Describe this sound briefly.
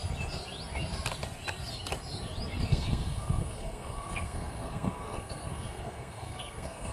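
Birds chirping over a faint, steady low rumble from an electric local train still approaching in the distance.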